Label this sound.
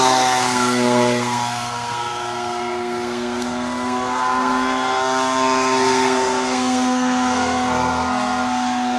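model airplane engine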